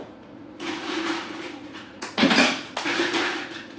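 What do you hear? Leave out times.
Ice cubes clattering into a tumbler in three rattling bursts, with some spilling onto the countertop.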